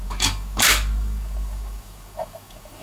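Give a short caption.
Handheld battery spot welder firing onto a nickel strip on a lithium cell's terminal.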